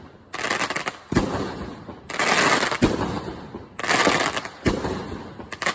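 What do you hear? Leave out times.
Aerial fireworks going off in quick succession: sharp bangs, each trailing off with crackle.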